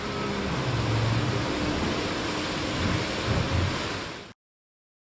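Wind on the microphone and sea rushing past the hull of an IMOCA 60 racing yacht under sail in rough water, with a low hum coming and going beneath it; the sound fades out about four and a half seconds in.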